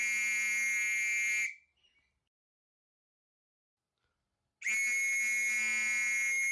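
A whistle blown in two long blasts of about two seconds each, the second starting about four and a half seconds in. Each blast holds one steady, piercing note with no warble.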